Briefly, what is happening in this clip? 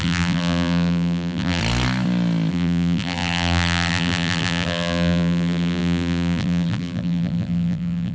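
Aprilia SR150 scooter's single-cylinder four-stroke engine being revved with no silencer, only the open header stub, in rapid pulsing blips.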